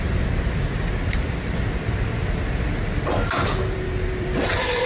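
Arm-type automatic tool changer of a Hyundai Wia VX-650/50 vertical machining center loading a tool into the 50-taper spindle. Over a steady machine hum come clattering knocks about three seconds in and a brief motor whine, then a loud hiss of air as the tool is released and clamped near the end.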